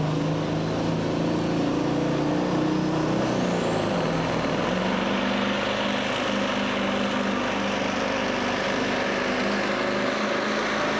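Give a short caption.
Big-rig semi truck's diesel engine running hard at full throttle while pulling a sled.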